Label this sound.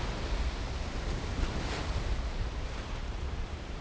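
ocean surf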